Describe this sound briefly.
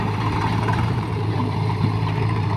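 Diesel engines of a Swaraj 744 FE tractor and a JCB 3DX backhoe loader running steadily at low revs, with a few sharp metallic knocks.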